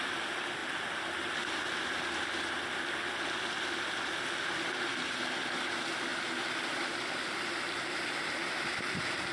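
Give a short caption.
Floating pond fountain spraying water up and letting it fall back onto the pond, a steady rushing splash.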